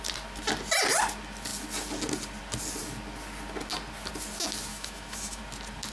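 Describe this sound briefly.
A square sheet of origami paper being folded and creased by hand on a wooden tabletop: scattered crisp rustles, swishes and light taps of paper and fingertips, with a few louder swishes now and then.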